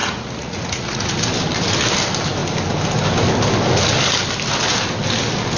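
Bible pages rustling as they are leafed through and turned by hand, a run of crisp paper rustles.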